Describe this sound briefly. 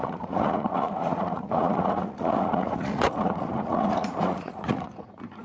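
Paintball marker firing single sharp shots.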